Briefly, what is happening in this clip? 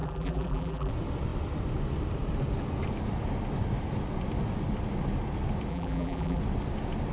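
Rain on a Chevrolet Tahoe, heard from inside the cabin as it drives through floodwater, mixed with the truck's low rumble.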